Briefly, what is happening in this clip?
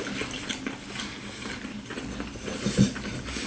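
A person chewing a mouthful of crispy fried chicken sandwich close to the microphone: soft, irregular crunches and wet mouth clicks.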